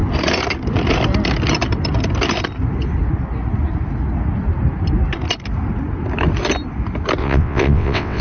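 Small loose metal objects clinking and jangling together in irregular clusters of sharp clicks, with a quieter lull in the middle.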